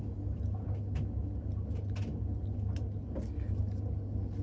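Steady low background rumble, with a few light clicks and crinkles as a plastic food pouch is handled.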